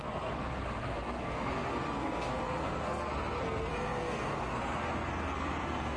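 Steady road traffic noise with a heavy low engine rumble from passing buses and cars, and faint voices of people nearby.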